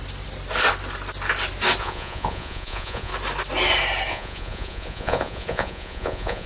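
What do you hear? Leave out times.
A metal wrench clicking and clanking against a brass valve and pipe fitting of a solar water heater's plumbing, in irregular bursts of sharp knocks as it is fitted and strained on the valve over and over. The old valve is stuck too stiff to turn.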